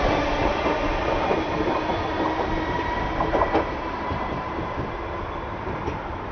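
Merseyrail electric multiple unit pulling away, its motor whine and running noise fading steadily as it recedes. A few clicks of wheels over the rail joints come about three and a half seconds in.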